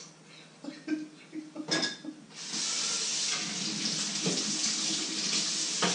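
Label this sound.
water tap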